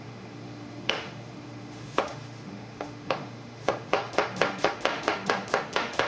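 Kitchen knife slicing small red onions on a wooden cutting board, each cut ending in a sharp tap of the blade on the board. A few separate cuts come first, then a quick steady run of about five cuts a second.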